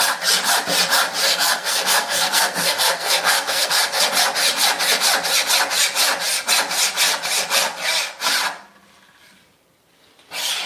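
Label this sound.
hand saw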